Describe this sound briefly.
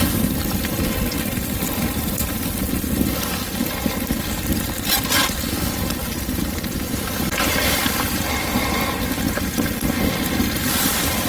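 Steak fajitas sizzling in a pan, a steady hiss with scattered sharp pops and crackles.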